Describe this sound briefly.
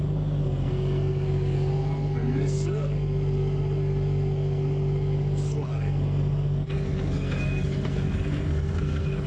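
Mini excavator heard from inside its cab: the diesel engine running steadily under load with the hydraulics whining as the boom and bucket dig.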